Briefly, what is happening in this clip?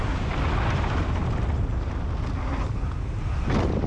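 Mountain bike running fast down a dirt downhill trail: steady wind buffeting on the microphone over a rumble from the tyres, with frequent short knocks and rattles as the bike goes over bumps.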